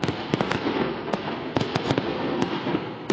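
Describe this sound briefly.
Fireworks display going off in a rapid, continuous barrage of bangs and crackles.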